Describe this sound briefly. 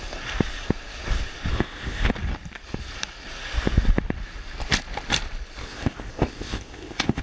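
Whitewater of a river standing wave rushing and spraying right at a board-mounted action camera, with many sharp splashes and slaps of water scattered throughout.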